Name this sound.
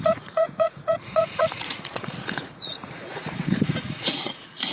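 metal detector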